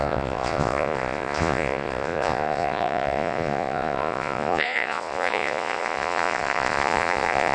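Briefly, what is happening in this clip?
Football crowd noise in a stadium stand: nearby fans shouting and chanting over the steady noise of the crowd, with a few sharp knocks.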